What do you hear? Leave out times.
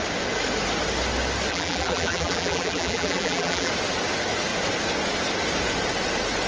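Heavy rain falling steadily on rainforest foliage, a dense even hiss.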